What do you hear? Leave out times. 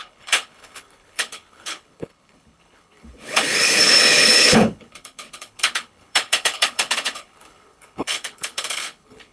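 Cordless drill-driver driving screws into a wooden cabinet to fix angle brackets.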